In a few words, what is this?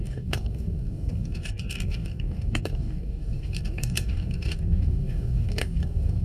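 cat eating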